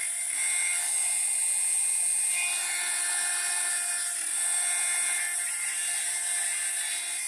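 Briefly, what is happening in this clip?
Dremel rotary tool with a cut-off disc running at a steady high whine while cutting a small crimp-on plug connector held in a vise.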